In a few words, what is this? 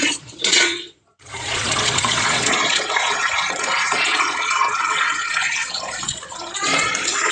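water pouring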